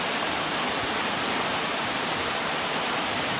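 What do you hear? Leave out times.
Steady rushing of river water, an even, unbroken hiss.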